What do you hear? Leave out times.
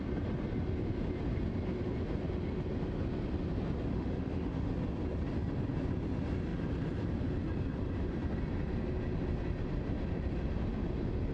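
Freight train rolling slowly past a grade crossing: a steady rumble and clatter of its cars' wheels on the rails.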